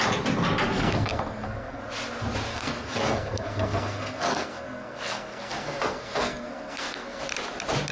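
Hydraulic passenger elevator car under way after the ground-floor button is pressed: irregular light clicks and knocks over a low hum that fades about halfway through.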